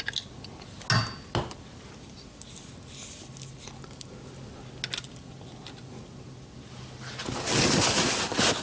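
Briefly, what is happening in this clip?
Light clicks and taps of small metal parts as the oiled small-end needle bearing is handled at the connecting rod of a two-stroke engine.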